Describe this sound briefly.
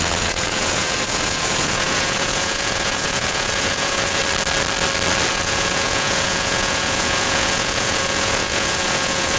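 Align T-Rex 500E electric RC helicopter heard from its onboard camera in flight: a steady, loud whine from the electric motor and drive gears over a rush of rotor wash on the microphone.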